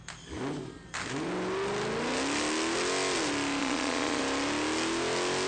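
Dodge Challenger's V8 engine revving, two short blips and then held at high revs through a burnout, with the rear tyres spinning on the pavement. The revs sag and climb again near the end.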